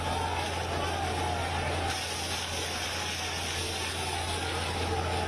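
Police water cannon spraying into a crowd of protesters: the rushing hiss of the water jet mixed with the crowd's shouting, over a low steady hum.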